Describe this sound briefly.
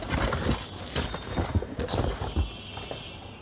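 Corrugated cardboard rustling and scraping as pieces are folded and pushed down into a cardboard shipping box as packing, with irregular crackles and knocks.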